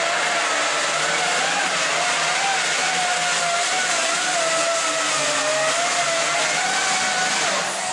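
Hot farm class pulling tractor's diesel engine running hard under load as it drags the pulling sled, its pitch wavering. About seven and a half seconds in it eases off and the pitch falls as the pull ends.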